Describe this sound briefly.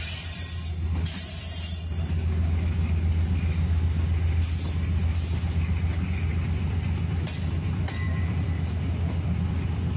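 Passenger train coach running along the rails, heard from an open coach window: a steady low drone under the noise of the wheels on the track.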